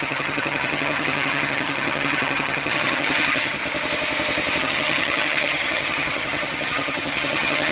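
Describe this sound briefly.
Engine-driven mobile circular sawmill ripping waru wood planks.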